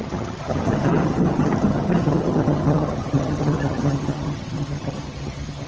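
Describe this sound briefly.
Heavy rain falling steadily on foliage and wet paving.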